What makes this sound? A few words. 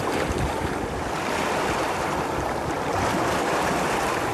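waves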